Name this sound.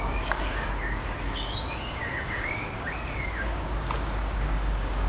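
fly line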